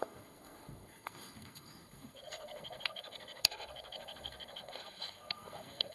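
A newborn baby's faint snuffling breaths and the soft rustle of bedding as she stirs, with one sharp click about three seconds in.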